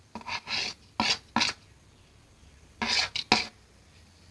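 A metal spoon scrapes ground spices off a plate into a mixing bowl. There are about four short scrapes in the first second and a half, then two more about three seconds in.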